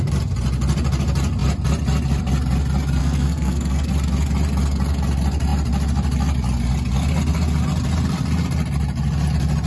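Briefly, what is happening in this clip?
Loud hot-rod engines running.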